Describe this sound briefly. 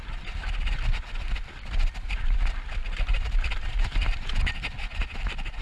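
Downhill mountain bike riding fast over a dusty dirt trail: continuous tyre noise and rattling of the bike over the bumps, with heavy wind rumble on the microphone.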